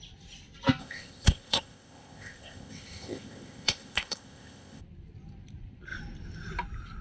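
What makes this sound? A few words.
wooden block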